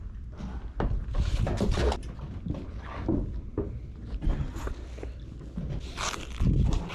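Gloved hands handling and coiling a magnet-fishing rope: irregular rustles and scrapes, with a heavy thump near the end.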